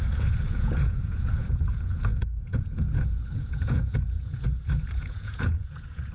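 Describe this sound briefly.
Wind buffeting a deck-mounted camera microphone over rushing, splashing water as an NDK Romany sea kayak surfs through breaking waves.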